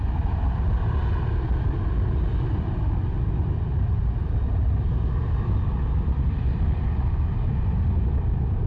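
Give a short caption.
Twin-engine narrowbody jet airliner's engines at takeoff thrust during the takeoff roll.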